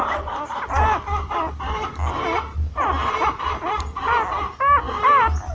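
A litter of newborn puppies squeaking and whimpering as they crowd their mother to nurse: many short, high cries that rise and fall, overlapping at first and coming as clearer separate squeaks in the last two seconds.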